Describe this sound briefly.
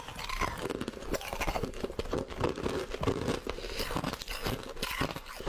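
Crushed white ice being bitten and chewed, a dense, steady run of crackling crunches.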